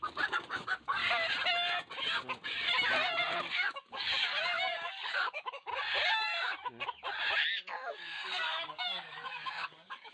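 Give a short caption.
Native chickens squawking loudly in distress as they are grabbed by hand from a coop and carried off by the legs.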